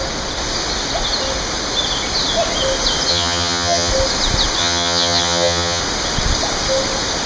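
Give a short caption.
Common cuckoo calling its falling two-note 'cu-coo' over and over at a steady pace.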